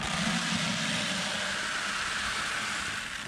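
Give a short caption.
Dry whole-kernel corn pouring from a bag into a plastic bucket: a few rustles of the bag.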